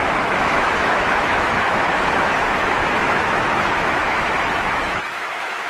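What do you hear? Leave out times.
Audience applauding, a steady crowd of clapping hands.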